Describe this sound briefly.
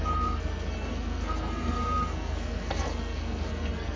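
Engine of a rail work machine running steadily.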